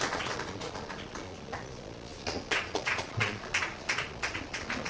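Audience applause dying away, followed by a few scattered sharp claps or taps at irregular intervals.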